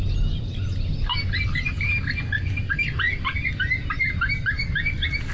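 Coyotes yipping: a quick, overlapping run of short, high, rising-and-falling yips, several a second, starting about a second in.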